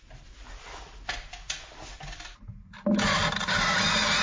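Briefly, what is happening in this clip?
A small electric motor running steadily in three bursts.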